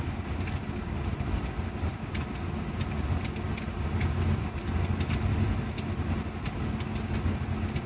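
Steady low rumble of a moving coach heard from inside its cabin, engine and road noise together, with scattered light clicks throughout.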